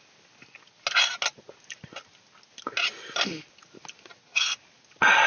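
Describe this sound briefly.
A man eating hot food from a pot with a spoon: bits of chewing and short breaths, with a few light spoon clicks.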